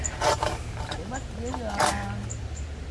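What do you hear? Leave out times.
A few faint, scattered knocks and scrapes of work on wood.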